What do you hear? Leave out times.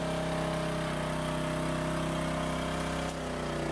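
Karcher pressure washer's 9 hp Honda single-cylinder engine running steadily.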